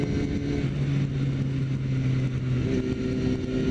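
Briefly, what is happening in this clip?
Suzuki GSX650F's inline-four engine under way.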